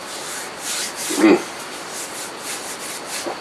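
Hands rubbing together in quiet, repeated strokes, with a short satisfied "mm" about a second in.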